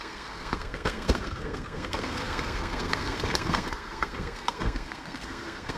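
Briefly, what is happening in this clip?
Mountain bike being ridden over rough trail ground: a continuous rumble of tyres on dirt and stones, with frequent knocks and rattles from the bike.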